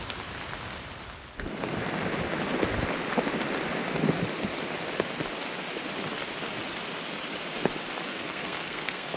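Steady rain falling on forest leaves, with scattered drips tapping. The sound of the rain changes abruptly about one and a half seconds in.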